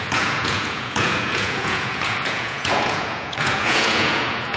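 Basketball being dribbled on a gym floor: a string of thuds about once a second, echoing in the large hall.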